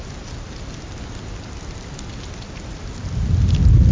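Steady rain with faint scattered drop ticks, then a low rumble of thunder swelling up in the last second and becoming the loudest sound at the end.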